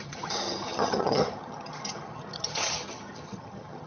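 A sheet of paper rustling as it is handled, loudest about a second in, and a short crisp hiss as a freshly honed Stanley No. 4 plane iron slices through it: a paper test of the blade's sharpness.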